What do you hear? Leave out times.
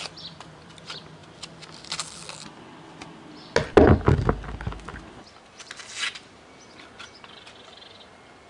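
Scattered small clicks, taps and crinkles of ingredients and utensils being handled during cooking preparation.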